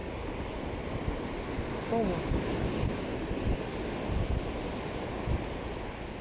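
Surf breaking and washing up a sandy beach, with wind buffeting the microphone in low thumps. A short falling tone is heard about two seconds in.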